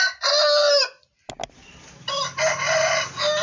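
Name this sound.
rooster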